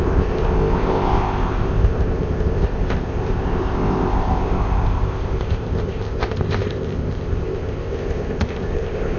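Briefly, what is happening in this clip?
Wind rumbling on a bike-mounted action camera's microphone while cycling along a road.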